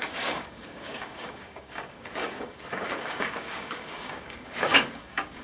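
Fabric seat back rustling and being handled as it is slid onto a metal seat frame, with a short knock about five seconds in.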